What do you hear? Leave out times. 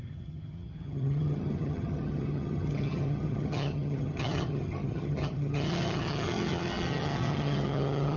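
Small-tire drag cars at the starting line: a steady low engine rumble.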